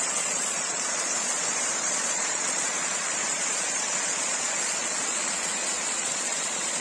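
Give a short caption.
Fast-flowing stream water rushing steadily over rocks, an even unbroken rush.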